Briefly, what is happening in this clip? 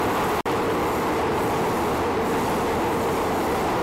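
Train running through a long rail tunnel.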